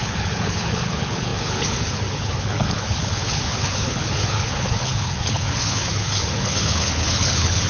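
Steady outdoor background rumble and hiss that swells a little near the end, with one sharp click about two and a half seconds in.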